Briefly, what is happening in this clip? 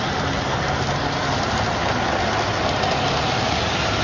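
Garden-scale model steam locomotive and freight cars running along the track: a steady whir of motor and wheels on rails, growing a little louder as the train passes close.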